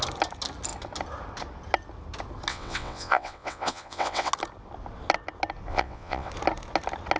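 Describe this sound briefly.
Scuffing, scraping and crunching of a player moving in tactical gear over dry dirt, with many sharp clicks and knocks.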